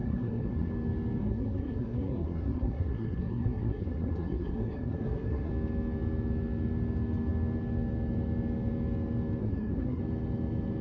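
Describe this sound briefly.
Airbus A320 jet engines running steadily in flight: a constant rumble with several steady humming tones that hold the same pitch throughout.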